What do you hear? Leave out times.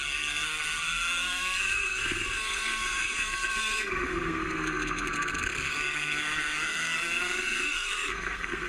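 Two-stroke kart engine at full throttle, a high buzzing whine climbing steadily in pitch.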